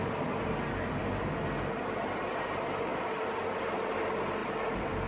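Engine of an amphibious Duck tour boat running steadily under way, a constant drone with a steady hum, heard from the driver's seat along with the rush of wind and water.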